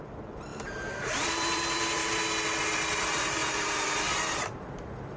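Cordless drill boring a dowel hole into a wooden frame piece through a doweling jig: the motor spins up about a second in, runs at a steady whine for about three and a half seconds, then stops. A single sharp click comes near the end.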